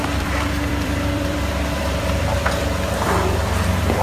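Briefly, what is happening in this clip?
Radio-controlled Scania 8x8 tipper truck running with a steady low hum while its hydraulic dump body lowers.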